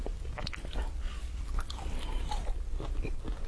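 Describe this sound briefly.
Biting into and chewing a block of frozen matcha ice, close to the microphone: a steady run of sharp crunching cracks as the ice breaks between the teeth.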